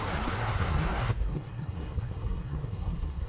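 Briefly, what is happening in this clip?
A rushing noise that swells steadily.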